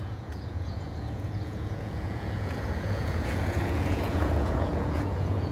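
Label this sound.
vehicle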